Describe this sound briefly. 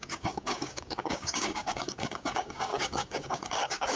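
Small cardboard blind boxes and a card being handled and opened by hand: flaps and card rubbing and scraping, packaging rustling, with scattered sharp clicks and taps.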